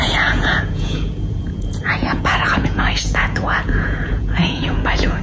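Hushed whispering: several short whispered phrases, quiet and breathy.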